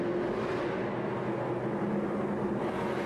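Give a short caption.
Dodge Charger 392 Scat Pack's 6.4-litre HEMI V8 running steadily at highway speed, heard from inside the cabin while driving through a road tunnel.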